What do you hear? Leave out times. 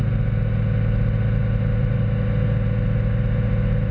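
Tow boat's engine running steadily at speed, a loud, even drone that holds the same pitch throughout.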